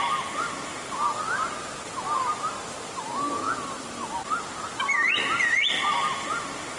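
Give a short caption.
Wild birds calling: many short warbled notes.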